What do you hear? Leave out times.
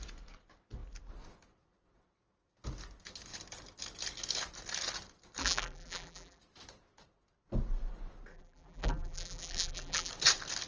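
Baseball trading-card pack wrappers being torn open and crinkled, with cards handled in the hand, in three stretches broken by short silent gaps.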